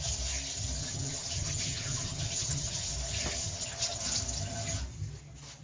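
Water running from a tap in a steady hiss, turned off about four and a half seconds in.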